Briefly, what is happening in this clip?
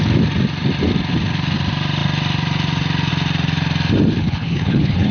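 Motorcycle engine running steadily under load as it tows a tractor on a rope.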